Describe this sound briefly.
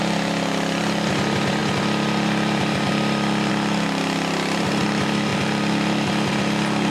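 A large engine running steadily at a water main repair site, with brief voices over it now and then.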